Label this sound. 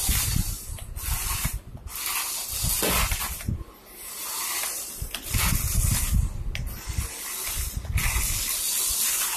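RC car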